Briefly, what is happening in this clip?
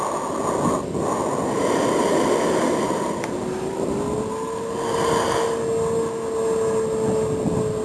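Radio-controlled model airplane's engine droning as it flies.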